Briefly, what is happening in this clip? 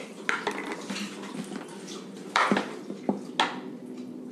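A few sharp knocks and clinks on a stainless steel bowl as atta flour is added to chopped fenugreek leaves.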